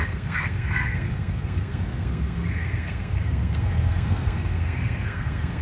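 A crow cawing: three quick caws about 0.4 s apart in the first second, then a couple of fainter caws later, over a steady low background rumble.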